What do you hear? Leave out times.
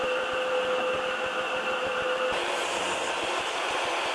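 DeWalt table saw cutting plywood.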